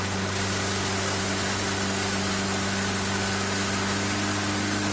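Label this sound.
motorboat engine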